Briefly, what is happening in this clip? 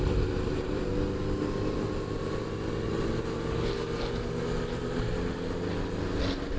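Kawasaki inline-four motorcycle engine and exhaust while riding. Its pitch slowly rises and falls with the throttle.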